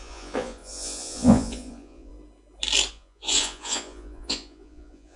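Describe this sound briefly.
Handling noises at a workbench.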